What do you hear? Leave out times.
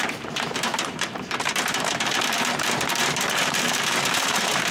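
Hail and rain pelting a window pane and the ground outside.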